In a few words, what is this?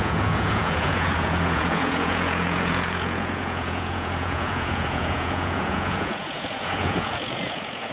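vehicle engine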